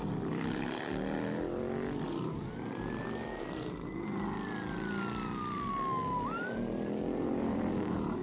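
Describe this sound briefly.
A line of cruiser and touring motorcycles riding past, their engines loud.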